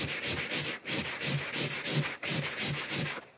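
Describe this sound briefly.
Small brass piece rubbed by hand back and forth on sandpaper laid flat on a bench: a steady run of quick, even sanding strokes.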